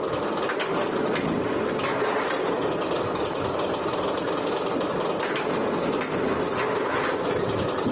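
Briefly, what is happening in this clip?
Horizontal log splitter running steadily.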